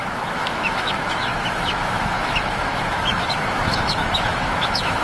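Bald eagles at the nest giving many short, high, thin peeps, several a second, over a steady hiss.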